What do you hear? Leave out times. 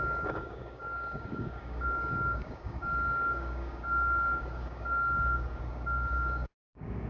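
Vehicle backup alarm beeping.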